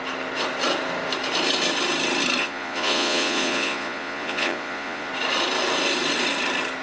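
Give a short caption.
Wood lathe motor spinning up with a rising whine.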